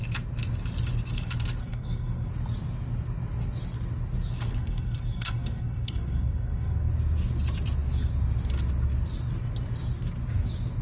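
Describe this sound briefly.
Scattered small metallic clicks and clinks of a battery-cable lug and nut being handled and fitted onto an alternator's output post.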